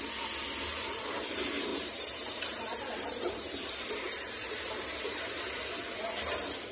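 Compressed-air paint spray gun hissing steadily as it sprays paint, with a short break in the hiss near the end.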